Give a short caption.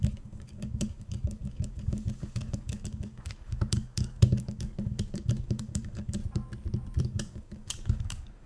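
Irregular plastic clicking and clattering from a screwdriver working the centre screws of a YuXin Little Magic 3x3 speed cube, tightening the spring tension, with the cube's pieces knocking as it is handled.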